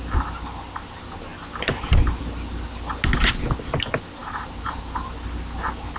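A few soft knocks and rustles over a low steady hum, the sharpest knock about one and a half seconds in and a short cluster of clicks a second later.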